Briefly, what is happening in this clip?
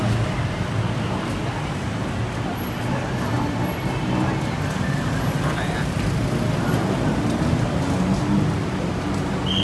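Street traffic: a steady low rumble of engines, with a few short high-pitched beeps.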